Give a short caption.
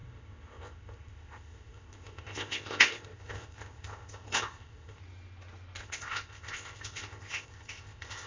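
Clear plastic blister packaging crinkling and rattling in several bursts as action-figure accessories are taken out, with small clicks of hard plastic pieces set down on a table, over a steady low hum.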